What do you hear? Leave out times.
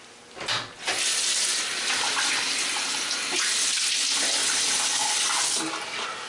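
Bathroom tap running into a sink.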